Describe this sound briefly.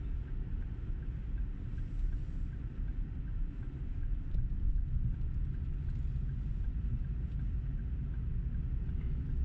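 Steady low road and engine rumble of a car driving, heard from inside the cabin.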